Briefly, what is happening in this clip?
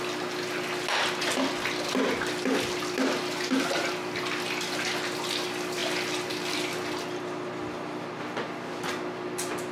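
Kitchen faucet running into the sink as sticky hands are rinsed, over a steady low hum.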